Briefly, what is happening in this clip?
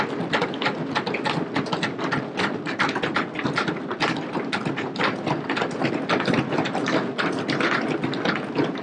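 Many legislators thumping their desks in applause: a dense, unbroken patter of knocks that goes on without a pause.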